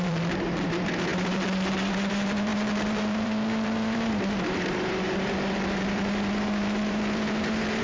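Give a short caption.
Onboard sound of a Formula Campus single-seater race car's engine at speed: held at high revs.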